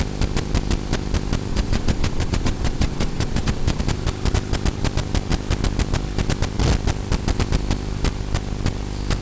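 Steady electrical hum with an even ticking about four times a second, as picked up on a sewer inspection camera's recorded audio.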